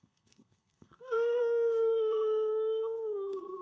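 A dog giving one long howl lasting about three seconds. It starts about a second in, holds a steady pitch and sags slightly in pitch near the end.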